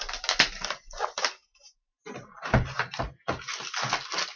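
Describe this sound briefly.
2013-14 SP Game Used hockey card boxes and packs being opened by hand.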